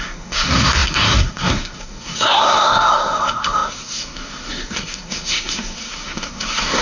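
Soft rustling and bumps from people shifting in their seats, with a breathy exhale lasting just over a second about two and a half seconds in.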